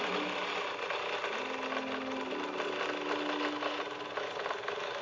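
Small electric drive motor and propeller of a 1/72 scale RC model S-100 Schnellboot running steadily, a hissy buzz with a thin high whine, cutting in suddenly about a third of half a second in.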